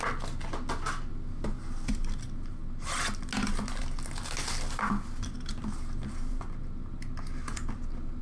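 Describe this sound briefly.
Trading cards in plastic holders and sleeves being handled and filed into a storage bin: two spells of light plastic clicking and rustling.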